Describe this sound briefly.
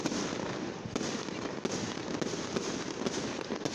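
Aerial fireworks going off in a dense, continuous barrage.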